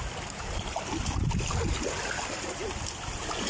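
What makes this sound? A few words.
wind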